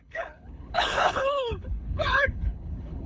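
A woman's distressed, wordless cries in three short, high, wavering bursts, over the steady low rumble of a moving car.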